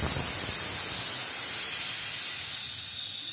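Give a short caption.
Old R600a refrigerant venting from a Hitachi inverter refrigerator's sealed system.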